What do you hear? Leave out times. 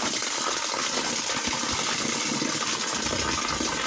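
Water jetting from a garden hose and splashing down onto a person bathing and the ground beneath.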